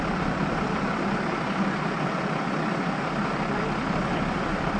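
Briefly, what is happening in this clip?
Large vehicle engine idling steadily.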